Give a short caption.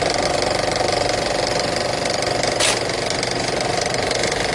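Film projector running.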